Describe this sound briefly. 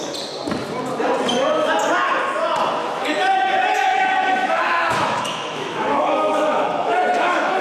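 Basketball game in a large sports hall: the ball bouncing on the wooden court in repeated thuds, with players' voices calling out, all echoing off the hall walls.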